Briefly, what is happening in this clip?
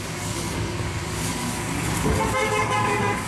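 Traffic running steadily.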